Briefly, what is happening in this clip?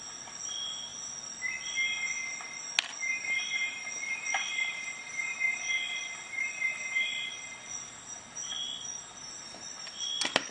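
Steel multi-tool pliers clicking and snipping a small electrical wire: scattered sharp clicks.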